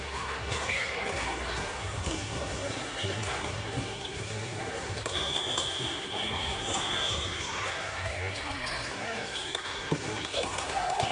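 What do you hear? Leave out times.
Floorball play in an echoing sports hall: repeated knocks and clacks of sticks, ball and feet on the court, with children's shouts and voices throughout.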